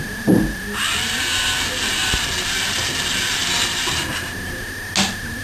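LEGO robot arm motors whirring through their plastic gear trains as the arm moves, with two low knocks near the start and one sharp click about four and a half seconds in.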